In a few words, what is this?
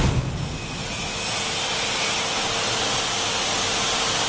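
noise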